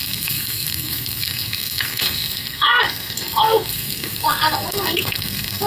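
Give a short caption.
Blood cockles in their half shells, topped with scallion oil, sizzling steadily on a wire grill over a charcoal fire, with scattered sharp pops and crackles.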